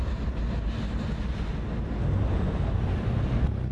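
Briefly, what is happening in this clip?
Freight train passing below.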